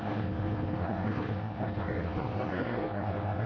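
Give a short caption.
Several dirt late model race cars running around a clay oval, their V8 engines rising and falling in pitch as they accelerate and pass.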